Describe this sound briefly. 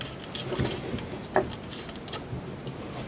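Irregular small metal clicks and clinks as nuts are fitted and tightened on the housing of a variable-geometry turbocharger.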